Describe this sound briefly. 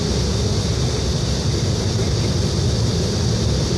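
Steady rumble of traffic on an elevated roadway.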